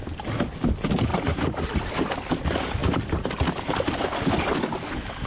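A freshly caught mahi-mahi thrashing in the fish well of a Sea-Doo Fish Pro jet ski, making rapid, irregular thumps and knocks against the plastic hull.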